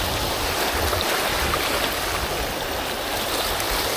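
Surf washing on the beach with wind buffeting the microphone: a steady rush of waves under irregular low gusty rumbles.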